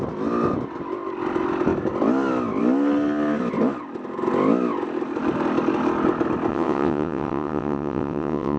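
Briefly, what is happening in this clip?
Yamaha YZ250 two-stroke dirt bike engine, heard from on the bike, revving up and down continuously as the throttle is worked on a tight trail. The pitch rises and falls repeatedly.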